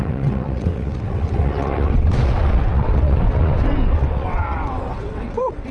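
A 1001-foot power-plant chimney crashing to the ground: a deep, drawn-out rumble with one sharp crack about two seconds in, fading near the end.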